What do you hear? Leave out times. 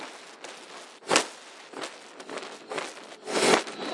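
Wind buffeting the microphone of a moving four-wheeler at about 50 km/h, coming in irregular gusts and crackles.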